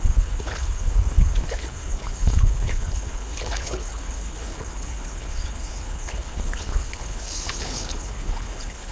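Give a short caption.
Kayak sitting on a calm creek: soft knocks and water sounds around the hull.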